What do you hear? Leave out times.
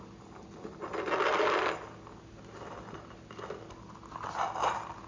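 Hollow plastic toy container being handled and opened.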